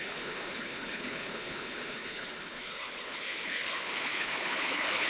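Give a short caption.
White noise played from a phone's speaker, picked up by a condenser microphone as the phone is moved around it.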